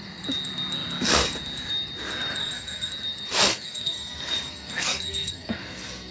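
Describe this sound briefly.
A few bright chime strikes.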